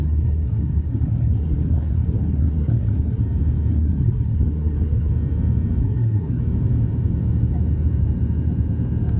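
Airliner cabin noise: a steady, loud low rumble of engines and airflow heard from inside the cabin, with faint steady whining tones above it.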